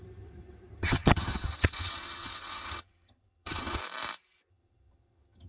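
MIG welder spot-welding a seat belt anchor onto car body steel: one burst of welding about two seconds long, then a shorter burst of under a second.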